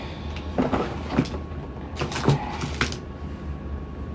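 Rummaging through small household items for a hair clip: a few scattered clicks and knocks over a low steady hum.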